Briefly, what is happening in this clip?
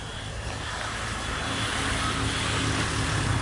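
A road vehicle passing.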